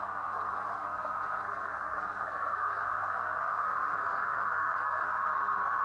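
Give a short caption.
Large-scale model train running on garden railway track, its wheels and motor making a steady rolling noise that grows louder as it approaches.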